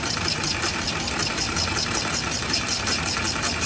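Low-temperature-differential Stirling engine running fast with an even, rapid mechanical ticking from its crank and displacer linkage, driven by the large temperature difference between liquid nitrogen in the cup beneath and hot water on the top plate.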